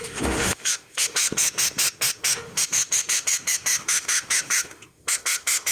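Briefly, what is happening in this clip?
Budgerigars chattering and squawking.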